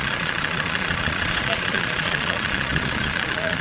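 Land Rover Discovery engine idling steadily.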